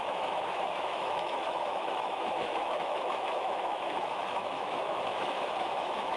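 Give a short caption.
The Sóller railway's narrow-gauge electric train running along the line, heard from inside a wooden carriage with the window open: a steady rumble of wheels on rails with the clickety-clack of rail joints.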